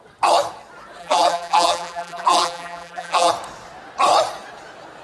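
A person's voice giving about six short, sharp cough-like bursts in a row, spaced about half a second to a second apart.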